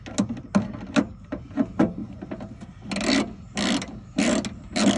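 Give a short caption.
Ratchet wrench with a 10 mm socket turning out the ignition coil's mounting bolt on a 1973 VW Beetle, its pawl clicking in short bursts on each back-swing.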